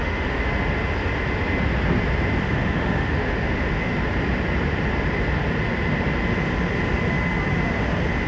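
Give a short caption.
Electric commuter train running at speed, heard from inside the carriage: a steady rumble of wheels on track with a constant high whine over it.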